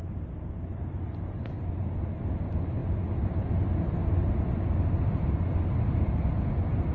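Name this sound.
ship engine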